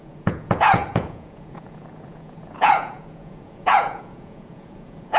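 A dog barking single barks about a second apart, three of them from about two and a half seconds in, after a quick cluster of sharp knocks about half a second in.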